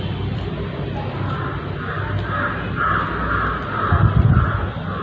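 A bird, faint, calling in a quick series of short rough calls, about two or three a second, starting about a second in, over a low steady hum.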